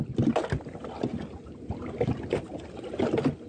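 Choppy water slapping and lapping against the side of a small boat in irregular splashes, with some wind on the microphone.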